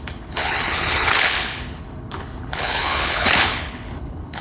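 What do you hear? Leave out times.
Cordless drill running oil-pan bolts into an LT4 engine block.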